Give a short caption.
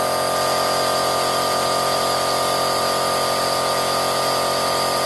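Spindle motor of a converted CNC milling machine running steadily, a loud hum with a high whine. The noise comes from the motor being mounted on welded steel bars with no rubber padding between the steel and the motor housing; the bearings are fine.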